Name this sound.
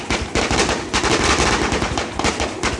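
fireworks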